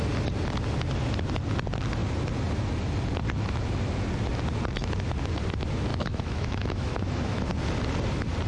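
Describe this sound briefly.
Motorcycle engine running under way, with heavy wind noise on the handlebar-mounted microphone. The engine note rises and falls with the throttle several times.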